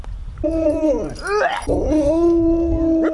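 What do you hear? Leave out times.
Husky howling.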